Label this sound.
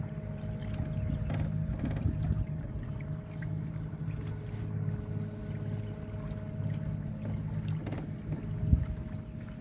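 boat motor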